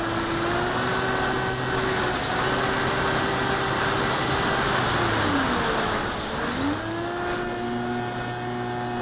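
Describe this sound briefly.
Whine of a ParkZone Icon A5 RC plane's electric motor and propeller under throttle, with rushing air.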